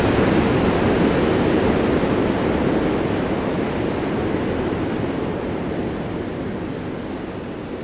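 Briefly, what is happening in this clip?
Ocean surf.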